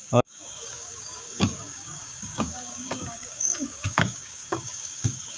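Steady high-pitched insect chorus of tropical forest, dropping out for an instant under half a second in, with scattered short knocks and scuffs and faint snatches of voices.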